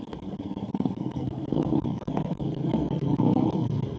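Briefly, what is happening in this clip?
Street traffic heard from a moving bicycle: motorcycle engines running and passing over a steady rumble of road and riding noise.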